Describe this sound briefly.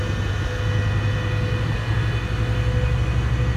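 EMD F125 diesel-electric locomotive pushing a Metrolink commuter train out of the station.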